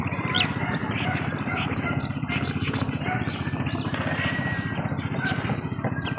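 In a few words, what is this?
engine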